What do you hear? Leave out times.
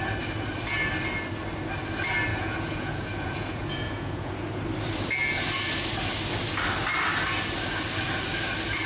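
Kitchen clatter.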